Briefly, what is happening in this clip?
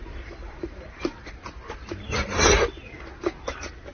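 Close-up eating sounds of a man eating rice and curry with his hand: wet chewing and lip smacks in quick clicks.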